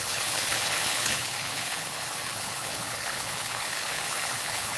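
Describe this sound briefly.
Sweet potato leaves and garlic sizzling steadily in hot oil as they are stir-fried in a pan.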